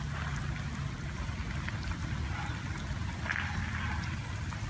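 Light rain with water dripping and trickling over a wet gravel yard, over a steady low rumble. One sharper tap stands out about three and a half seconds in.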